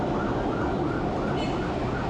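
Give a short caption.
A vehicle siren sounds a fast, evenly repeating warble over the rumble of engines and traffic.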